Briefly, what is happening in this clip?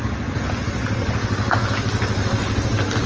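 Low, steady hum of a vehicle engine running.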